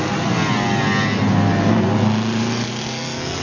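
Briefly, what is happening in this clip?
Vintage racing motorcycles of over 350 cc from before 1970 racing past one after another. Their engines rev hard and repeatedly rise and fall in pitch through gear changes and as each bike passes.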